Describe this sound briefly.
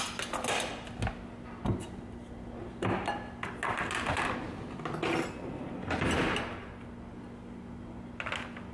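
Utensils clinking and scraping against glass and metal bowls and a plastic meal-prep container as food is spooned out, in irregular short clatters.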